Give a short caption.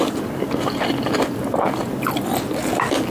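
Close-miked chewing and biting of a lettuce wrap filled with grilled tilapia. The crisp lettuce crunches in quick, irregular runs of small clicks.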